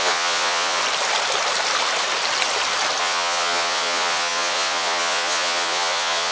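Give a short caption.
Steady rush of a small stream running over rocks.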